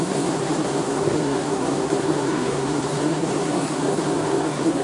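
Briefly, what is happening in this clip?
Compressed-air paint spray gun hissing as paint is sprayed onto a car panel, over the loud, steady rush of the paint booth's ventilation.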